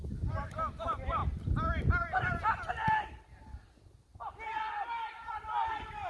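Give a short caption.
Footballers shouting and calling to each other across the pitch in several bursts, over low wind rumble on the microphone.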